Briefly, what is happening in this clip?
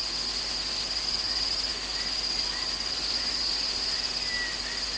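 Night insect chorus: a continuous high-pitched cricket trill.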